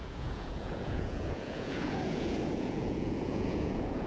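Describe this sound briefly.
Surf breaking and washing up the beach, with wind buffeting the microphone.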